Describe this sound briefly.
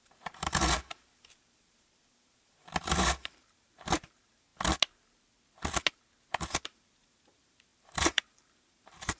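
A blade slicing through leather.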